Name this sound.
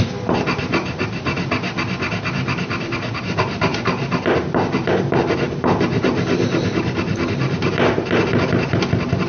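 pencil on paper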